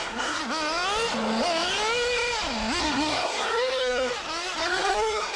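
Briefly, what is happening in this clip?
Novarossi nitro engine of a Kyosho Inferno MP10 1/8 buggy revving hard and falling back over and over under quick throttle changes. It settles briefly to a steady idle a few times.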